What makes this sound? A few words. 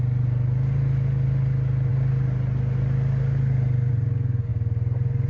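ATV engine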